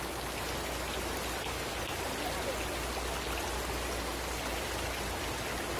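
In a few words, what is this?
ambient noise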